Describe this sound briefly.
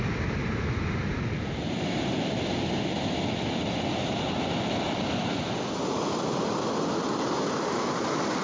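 Heavy ocean surf breaking and whitewater washing in over the shallows, a continuous rush of noise with wind buffeting the microphone. The sound changes abruptly a few times.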